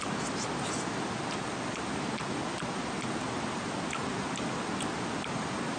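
Sharp mouth clicks and smacks of someone chewing a roasted chicken head, coming about two a second, over a steady background hiss.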